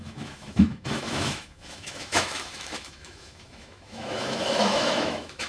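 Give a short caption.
Handling noises while loose toy stuffing is fetched: a few scattered knocks.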